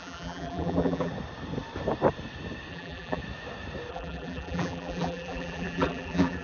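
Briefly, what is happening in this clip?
Meitetsu 2200 series electric train pulling away from a station.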